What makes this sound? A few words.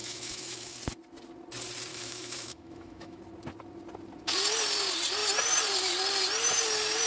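welder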